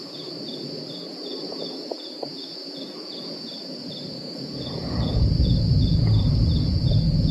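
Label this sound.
insects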